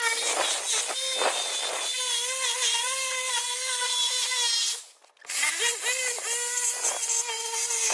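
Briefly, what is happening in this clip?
DeWalt corded jigsaw cutting through a wooden slab along a curve, its motor whining steadily with the blade rasping through the wood.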